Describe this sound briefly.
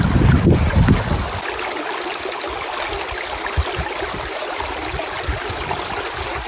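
Small forest brook running steadily over and through a beaver dam's stick pile.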